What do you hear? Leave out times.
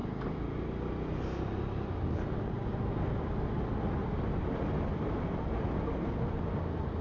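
Motorcycle engine running steadily while riding, with road and air noise.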